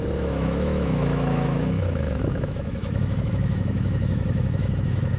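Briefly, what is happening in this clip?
Adventure motorcycle engine under way.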